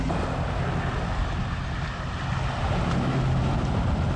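Ferry engine droning steadily as the boat approaches, a low hum under a haze of wash and water noise.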